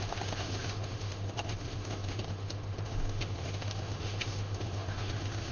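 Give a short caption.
A hand squishing and stirring wet spice paste in a stainless steel bowl: irregular soft wet clicks and squelches.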